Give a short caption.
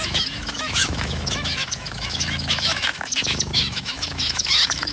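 A flock of zebra finches calling busily while feeding, with many short, high, overlapping calls.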